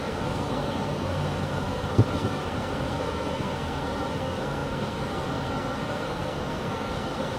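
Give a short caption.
Steady hum inside a car's cabin as it sits with the engine running.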